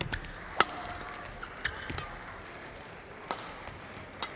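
Badminton rally: sharp clicks of rackets striking the shuttlecock and players' shoes squeaking and tapping on the court floor, several hits in quick succession, the loudest about a second in.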